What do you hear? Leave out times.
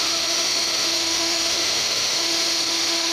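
Mini CNC router spindle running steadily, its 4 mm D4 R1 carving bit milling a relief into a wooden board. It makes a steady whine of several even tones over a high hiss of cutting.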